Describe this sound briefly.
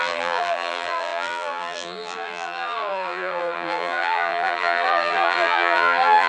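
A crowd of young children shouting and cheering over one another during a tug-of-war.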